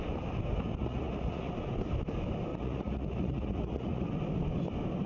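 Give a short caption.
Wind buffeting a microphone held out of a moving steam train's carriage window, over the steady running noise of the train on the track.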